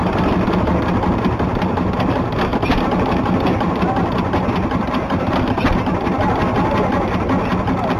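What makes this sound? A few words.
stationary engine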